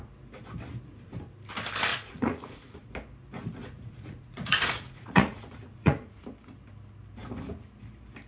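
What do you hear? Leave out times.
A tarot deck being shuffled and handled on a cloth-covered table.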